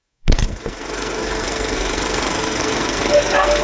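A few sharp clicks, then a steady, rapidly pulsing mechanical rumble. A voice begins near the end.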